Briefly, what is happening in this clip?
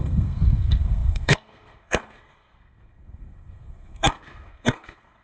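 A low rumble on the microphone.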